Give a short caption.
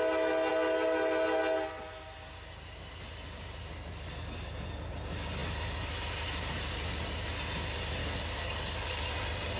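CSX diesel locomotive 4419 running past with a freight work train, its air horn sounding a chord.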